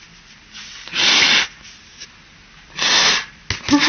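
Two breathy exhalations, about a second and about three seconds in, like soft huffs of laughter close to the microphone; near the end a few clicks and short voiced sounds begin.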